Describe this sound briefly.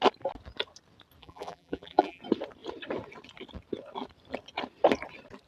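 A person chewing close to the microphone, with irregular crunches and wet mouth clicks from a mouthful of fresh cucumber and pasta.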